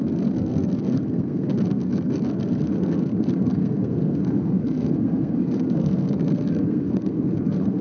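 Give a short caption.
Cabin noise of an Airbus A330 rolling on the ground: the steady low rumble of the jet engines and wheels on the runway, even in level.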